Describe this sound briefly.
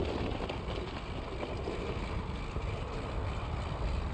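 A mountain bike rolling along a dirt trail, its tyre noise under wind buffeting the microphone.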